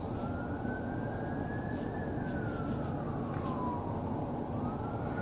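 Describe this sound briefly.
A distant emergency-vehicle siren in a slow wail, faint.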